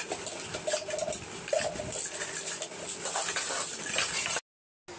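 A metal spoon scraping and clinking against an aluminium cooking pot as biryani is served out, with steel plates clattering, many short clicks and knocks. The sound drops out completely for a moment near the end.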